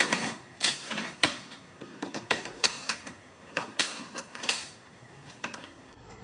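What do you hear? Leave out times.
Lengths of aluminium square tube and metal clamps clanking and clinking against each other and a metal workbench as the tubes are laid out and clamped into a frame.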